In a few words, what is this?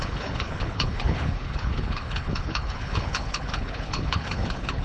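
ticking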